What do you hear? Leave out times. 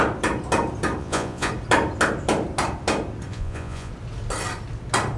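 Hand-tool work on a brick window opening.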